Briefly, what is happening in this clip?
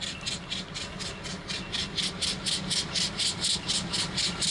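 Steam locomotive hauling a passenger train, working hard.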